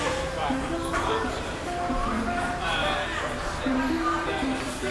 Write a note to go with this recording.
*Best with headphones* Eating, drinking, listening and people-watching at Cafe du Monde in NOLA. Street performer, traffic, dishes, talking, laughing, CA-14(quasi binaural) > Tascam DR100 MK2